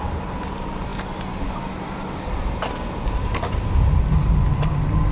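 Car running, a low engine and road rumble with a steady low hum that grows louder about three and a half seconds in.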